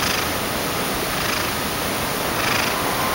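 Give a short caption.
Ragdoll cat purring softly while being stroked.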